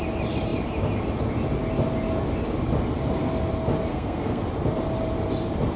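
Diesel locomotive hauling a passenger train, its engine running with a steady low rumble as it approaches slowly. A short tone repeats about every one and a half seconds, and birds chirp now and then.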